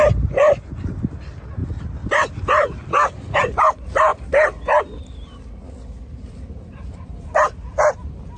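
Dog barking in quick runs of short barks, about three a second, then three separate barks near the end.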